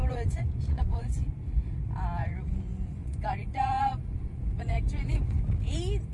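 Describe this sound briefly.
Steady low rumble of road and engine noise inside a moving car's cabin, under a person talking on and off.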